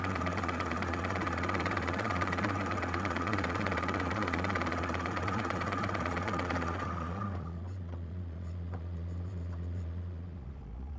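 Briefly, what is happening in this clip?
Metal lathe running, its tool cutting a small metal workpiece with a steady grinding whine.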